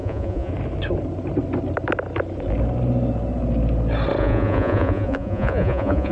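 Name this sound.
car interior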